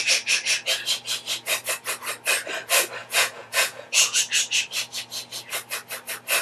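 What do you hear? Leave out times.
A quick deep inhale.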